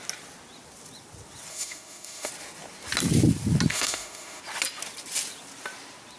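Old Finnish Billnäs billhook chopping at a thin wooden stick: three sharp chops, a little under a second apart, starting about three seconds in, with some rustling after the first.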